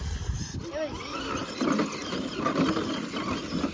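Electric motor and gearbox of a radio-controlled rock crawler whining under throttle as it is driven against a rock crevice, the whine wavering up and down in pitch for the second half. A low rumble comes first.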